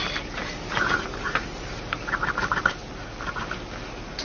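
Kittens licking and smacking at wet treat paste on a plastic plate: faint, quick wet clicks in several short runs.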